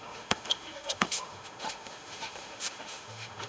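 A basketball bounced on an outdoor hard court, several sharp, irregular bounces in the first couple of seconds, the loudest about a second and a quarter in.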